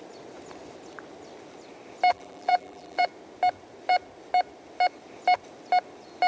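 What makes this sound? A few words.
metal detector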